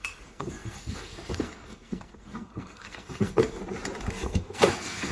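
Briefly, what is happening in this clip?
Handling noise from unboxing a trim saw: cardboard rustling and scraping, with knocks and clatter from the saw's plastic tray and lid as it is lifted out of the box.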